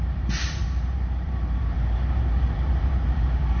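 Steady low rumble of an idling vehicle engine, with one short burst of hiss about half a second in.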